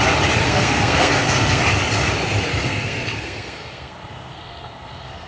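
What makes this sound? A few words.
freight train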